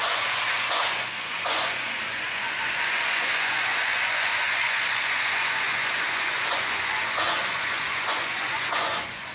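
Steady rushing noise of vehicles driving off a river ferry over its steel ramps, with a couple of faint knocks about a second in.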